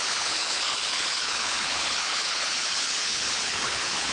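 Steady hiss of heavy rain on a wet, flooded street, with a faint low rumble joining about three seconds in.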